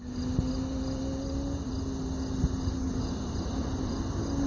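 Crickets singing steadily in high, evenly repeating pulses. Underneath is a faint low drone that rises slightly in pitch near the end.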